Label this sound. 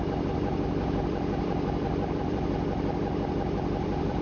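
car engine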